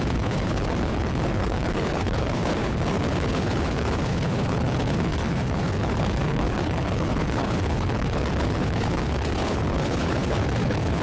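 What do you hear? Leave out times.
Freefall wind rushing over a skydiver's helmet-mounted camera microphone: a loud, steady rush of noise that barely varies.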